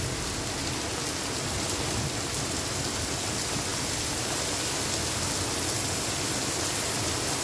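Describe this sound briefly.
Heavy rain pouring onto a flooded street, a steady hiss of rain on pavement and standing water.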